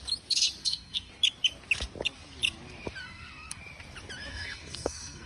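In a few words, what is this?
animal calls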